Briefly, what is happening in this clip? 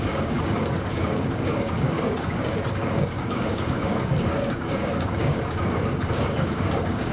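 Steady mechanical clatter of a belt-driven Brown & Sharpe horizontal milling machine running in a line-shaft shop, its gears, pulleys and flat leather belts turning.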